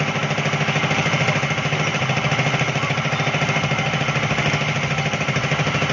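Arc welding on a motorcycle exhaust pipe, tack welds joining a new header to the original one, over a steady low machine hum with a fast, even pulse.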